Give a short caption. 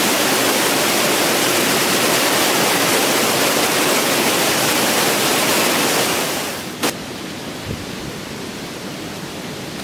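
Whitewater of a waterfall rushing over rocks, a steady loud rush.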